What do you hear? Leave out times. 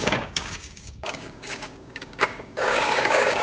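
Woodworking in a shop: tools scraping and knocking on wood.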